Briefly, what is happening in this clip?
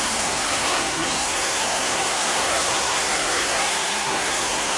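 Carbureted 540 cubic-inch big-block V8 running on an engine dyno.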